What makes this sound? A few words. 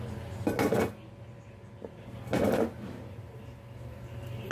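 fan motor housing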